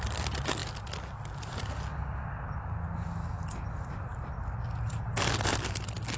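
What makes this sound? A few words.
chip bag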